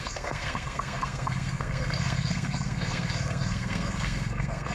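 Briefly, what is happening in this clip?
A low steady engine hum, the loudest sound, under water sloshing and splashing as a pair of oxen draw a plough through a flooded paddy field.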